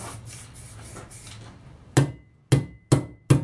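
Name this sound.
spray can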